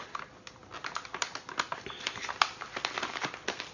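Clear plastic zip bag crinkling as it is handled and set down, with irregular short crackles and clicks; the loose bath-bomb pieces inside shift with it.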